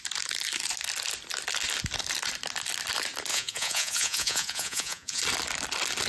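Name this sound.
card pack wrapper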